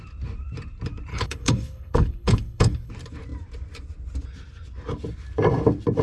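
A bronze pipe fitting being turned on a through-hull's threads: sharp metal clicks and knocks, then a grating, rasping rub of metal thread on thread about four and a half seconds in. The fitting is pipe-threaded and is being forced onto a straight-threaded through-hull, so the threads bind and engage only partly.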